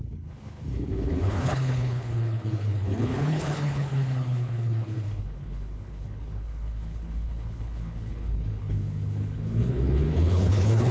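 2020 Honda Civic Si's turbocharged 1.5-litre four-cylinder with an aftermarket MAP cat-back exhaust, accelerating and revving as the car drives inside a concrete parking garage. The note climbs in pitch several times, drops back between climbs, and is loudest near the end.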